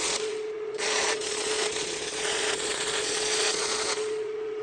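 Wire-feed welder arc crackling as the steel table surface is tack-welded to its supports: a short burst under a second long, then a longer weld of about three seconds. A steady hum runs beneath.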